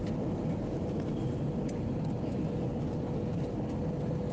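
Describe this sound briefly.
Steady roar of an Airbus A321's engines and rushing air heard inside the cabin on final approach with flaps extended, with a thin steady hum running through most of it.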